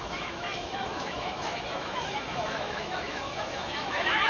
美秀傳統市場, Xinzhuang Dist., New Taipei City - Walking through the traditional market
Walking through the traditional market
Zoom H4n
New Taipei City, Taiwan, 23 June